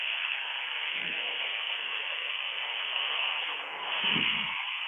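Steady hiss of the aircraft's headset intercom audio feed, with the cabin noise held down to a faint even rush. There are two soft low thumps, about a second in and just after four seconds.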